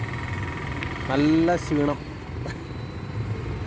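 A steady low hum of a running engine, like a vehicle idling close by, with a short spoken phrase over it partway through.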